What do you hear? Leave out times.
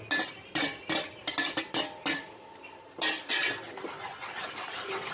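A spoon knocking and scraping against a steel bowl and kadhai as grated boiled potato is tipped into thick pav bhaji, a quick run of sharp metallic clinks.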